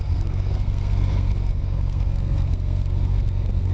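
Engine and road noise heard inside a small van's cabin while it drives: a steady low rumble that holds the same pitch throughout.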